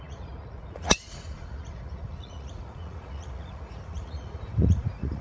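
A driver strikes a golf ball off the tee about a second in: one sharp, loud crack. Birds chirp throughout, and there is a brief low rumble near the end.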